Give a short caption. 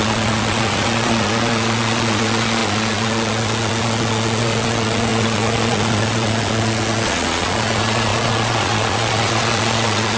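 Tile and grout cleaning machine's rotary spinner tool working across a ceramic tile floor: a steady hiss of spray and vacuum suction over a low, even machine hum.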